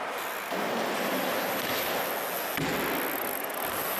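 Mini BMX tyres rolling over wooden skatepark ramps, a steady rolling noise, with one sharp knock about three seconds in.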